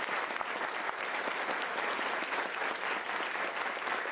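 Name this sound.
applause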